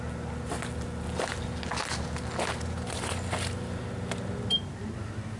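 Microwave oven running with a compact fluorescent bulb inside, a steady hum under scattered sharp clicks and crackles.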